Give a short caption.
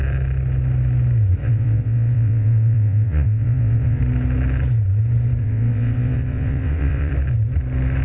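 Motorcycle engine running under way on the open road.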